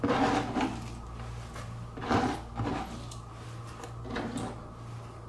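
Hands gathering chopped lettuce and sweeping it across a plastic cutting board: soft rustling and scraping, strongest at the start, with a few brief louder sweeps later.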